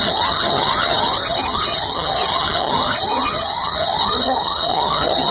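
Steady, loud machine hiss with a fainter rising squeal that repeats about twice a second.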